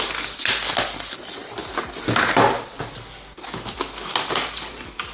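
Cardboard packaging scraping and rustling as a box is opened and the inner carton slid out, with irregular knocks and crinkles, loudest about halfway through.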